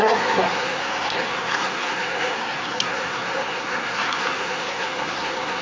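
Steady trickle of running water with a few faint clicks, opened by a short call from a newborn California sea lion pup right at the start.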